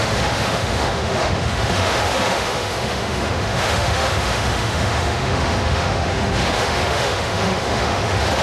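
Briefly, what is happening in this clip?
Freight train of enclosed autorack cars rolling past close by.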